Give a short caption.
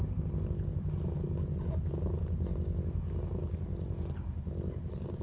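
A tortoiseshell mother cat purring steadily while she licks her newborn kitten just after giving birth.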